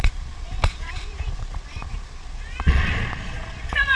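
Two sharp knocks about half a second apart near the start, then a brief shout and a rush of noise about three seconds in.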